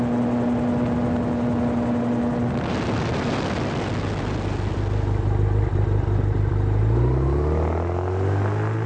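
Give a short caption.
The gyrocopter's four-stroke 1000cc Yamaha RX1 snowmobile engine and pusher propeller running at a steady cruise drone.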